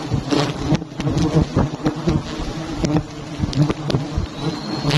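A swarm of giant honey bees (Apis dorsata) buzzing around their nest, a dense steady hum of many wingbeats, with scattered short clicks and knocks throughout.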